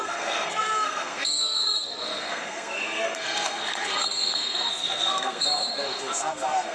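Spectators and coaches talking and shouting in a gym around a wrestling mat, with a sharp knock about a second in and three short, steady, high-pitched tones.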